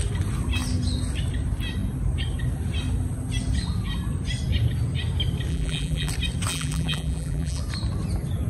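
Small birds chirping: many short, high chirps scattered throughout, over a steady low background rumble.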